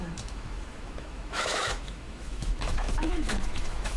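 A cardboard trading-card box being handled on a table: a brief rustle about one and a half seconds in, then a run of light clicks and knocks near the end, with a few low, short gliding tones.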